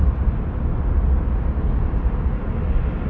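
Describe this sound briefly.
Steady outdoor city street noise with a low rumble.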